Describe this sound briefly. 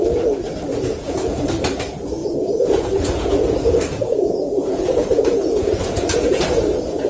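Alföldi-Körösi tumbler pigeons cooing, many voices overlapping into a continuous chorus.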